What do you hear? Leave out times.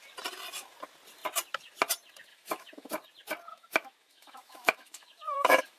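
A knife cutting limes on a stone slab in a run of irregular sharp knocks, with chickens clucking.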